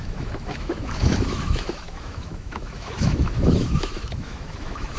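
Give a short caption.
Wind buffeting the microphone and water rushing and slapping against a plastic fishing kayak's hull in irregular loud surges while a hooked fish pulls the kayak along.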